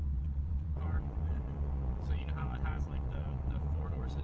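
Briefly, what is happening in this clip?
Car cabin noise while driving, a steady low rumble of road and engine.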